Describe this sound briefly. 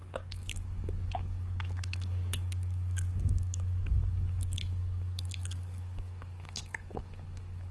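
Close-miked mouth sounds: wet clicks and smacks of lips and tongue, scattered irregularly, over a low steady hum.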